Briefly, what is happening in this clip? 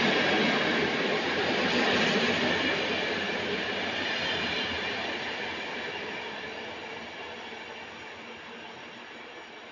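EP07 electric locomotive and its passenger coaches departing past the platform.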